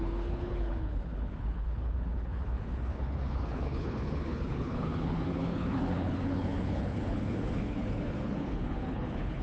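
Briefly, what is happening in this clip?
Road traffic: motor vehicles running and passing, under a steady heavy low rumble.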